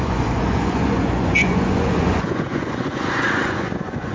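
Steady road and engine rumble of a motor vehicle on the move, with one sharp click about a second in. Partway through, the low rumble drops away and lighter street traffic noise is left.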